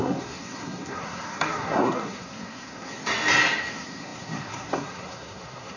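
Small shrink-wrap tunnel running with a steady whirr from its blower and roller conveyor, broken by a handful of knocks and clatters as a film-wrapped roll is set on the conveyor and carried through the curtain; the loudest knock comes right at the start.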